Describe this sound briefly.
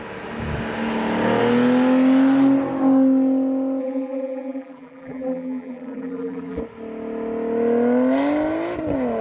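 2014 Audi S5's supercharged 3.0-litre V6, stage 2 tuned and running an X-pipe and muffler-delete exhaust, revving.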